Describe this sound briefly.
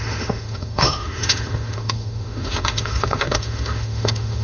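Small metal clinks and clicks as a bolt and washer are handled at an engine's timing cover.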